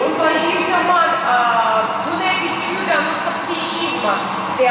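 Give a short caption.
Speech: a woman talking into a handheld microphone.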